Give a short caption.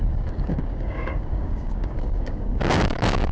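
Car interior heard through a dashcam microphone: a loud steady rumble of tyres and wind on a snowy road.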